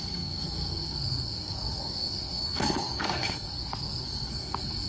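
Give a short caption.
Steady high-pitched chirring of night insects.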